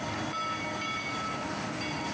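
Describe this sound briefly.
Narrow-gauge steam train passing slowly through a rail yard, its cars rolling and clattering over the track with a ringing tone over the noise.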